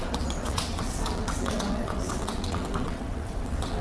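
Computer keyboard typing: an irregular run of quick clicks over a low steady hum.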